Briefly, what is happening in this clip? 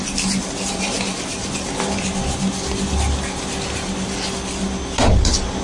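Hands rounding soft yeast dough into balls on an oiled countertop: quiet rubbing, patting and squeezing, over a faint steady hum.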